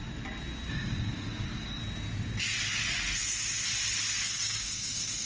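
Compressed-air jet on an automatic forging line: a loud hiss starts about two and a half seconds in, grows sharper about a second later, and cuts off suddenly near the end. Under it is a steady machinery hum with a faint high whine.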